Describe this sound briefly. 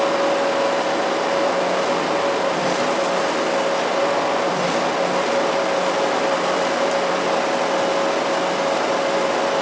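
Arc welding on a steel gate frame.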